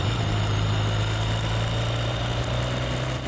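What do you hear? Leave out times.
Motorcycle engine running under way, heard from a camera mounted on the bike.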